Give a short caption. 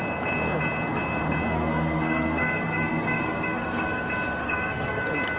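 Railroad grade crossing bell ringing steadily with a fast, even ring, over a constant rushing noise.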